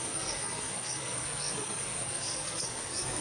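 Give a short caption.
Forest insects droning steadily at a high pitch, with a few sharp crackles from a wood campfire.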